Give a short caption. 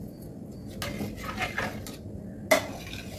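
Steel ladle stirring thick, mushy chana dal payasam in a stainless steel pressure cooker, scraping through the food and against the pot in irregular strokes.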